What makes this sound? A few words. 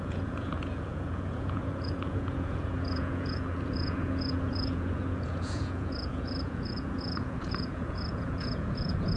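insect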